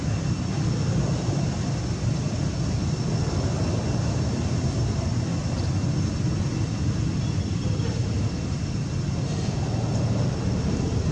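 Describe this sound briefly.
Steady low rumble with faint, steady high-pitched tones above it, unchanging throughout.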